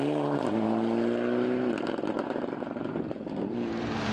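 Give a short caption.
Rally car engines at full load, revving up in steps through the gears and dropping back on the lift between corners, one car after another. The first car is a Mitsubishi Lancer Evo IX.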